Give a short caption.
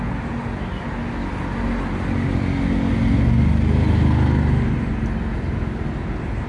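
Background traffic: a steady low rumble of road vehicles.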